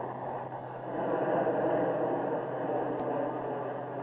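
Grumman F-14A Tomcat's twin TF30 turbofans at military power, no afterburner, as the jet climbs away from a carrier catapult launch: a steady rushing jet noise that swells about a second in.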